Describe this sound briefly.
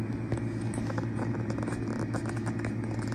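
A steady low hum that runs unchanged.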